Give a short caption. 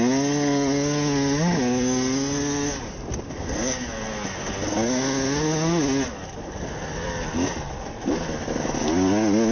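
Hard-enduro motorcycle engine heard from on board, revving hard and falling off again and again as the bike is ridden fast over a dirt course. It briefly drops back off the throttle several times before picking up again.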